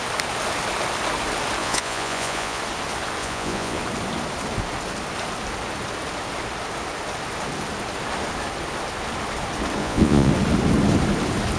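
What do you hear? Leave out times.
Heavy downpour falling in a steady hiss on pavement and a porch roof.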